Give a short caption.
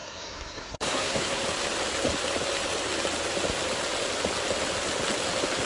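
Steady rain, heard through several clips joined by hard cuts.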